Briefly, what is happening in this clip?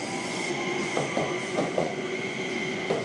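E261-series Saphir Odoriko express train rolling past along the platform.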